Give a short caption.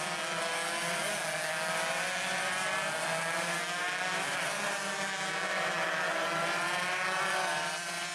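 Several tuned Yamaha RX-King two-stroke race motorcycles running hard at once, their engines revving high and climbing in pitch over and over as they accelerate and shift through the gears.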